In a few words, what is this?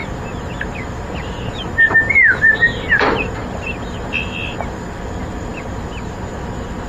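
poultry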